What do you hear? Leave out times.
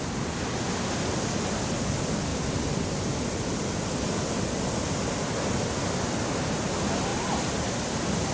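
Rough sea surf breaking over rocks and washing up a sandy beach.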